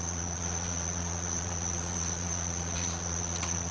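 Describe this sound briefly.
Insects calling.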